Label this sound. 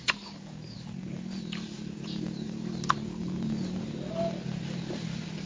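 spoon and bowl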